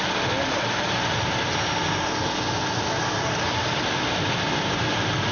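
Steady cockpit noise of a Bombardier Global 6000 business jet taxiing slowly after landing: an even rushing hiss of air and jet engines at low power, with a faint steady hum underneath.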